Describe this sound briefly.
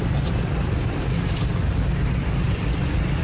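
Forest ambience: a steady low rumble with a constant high-pitched insect drone over it.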